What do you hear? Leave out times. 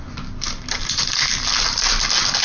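Trading cards being handled.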